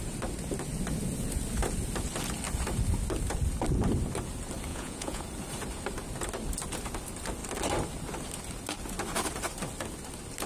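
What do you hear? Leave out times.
Light rain falling, with scattered, irregular drops tapping on a surface, over a steady faint high-pitched hiss.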